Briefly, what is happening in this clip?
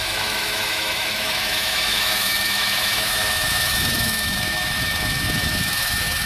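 Large five-bladed RC model helicopter flying overhead: a steady high whine from its drive.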